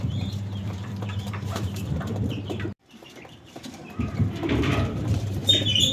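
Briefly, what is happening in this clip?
Domestic pigeons cooing and shuffling in a loft.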